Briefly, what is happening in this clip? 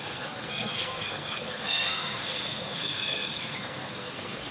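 Outdoor ambience: a steady, high-pitched insect drone.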